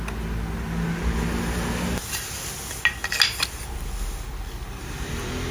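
Tools handled on a wooden workbench: two sharp knocks about half a second apart, over a low steady hum that stops a little over one and a half seconds in.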